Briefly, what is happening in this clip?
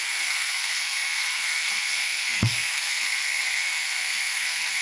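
Handheld MAP-gas torch burning with a steady hiss while it heats the brass and copper fittings of a pipe assembly.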